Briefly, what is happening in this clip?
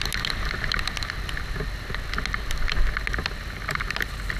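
Rain striking a motorcycle-mounted camera at riding speed: many sharp, irregular ticks of raindrops hitting the housing, over a steady hiss of wind and wet road and a low rumble.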